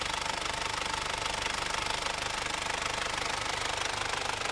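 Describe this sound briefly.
Mitsubishi 4M40 2.8-litre four-cylinder diesel idling steadily with its diesel clatter, heard close up in the open engine bay.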